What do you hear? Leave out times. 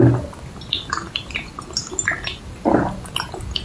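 Close-miked eating sounds.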